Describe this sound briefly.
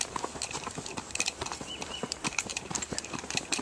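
A horse's hooves clip-clopping on a gravel trail as he is ridden: a run of irregular crunching steps.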